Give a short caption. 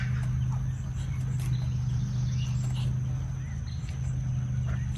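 Outdoor background: a steady low hum throughout, a thin steady high-pitched tone, and a few brief bird chirps scattered through it.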